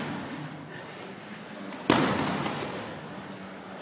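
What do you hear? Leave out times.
Boxing gloves smacking as punches land in sparring.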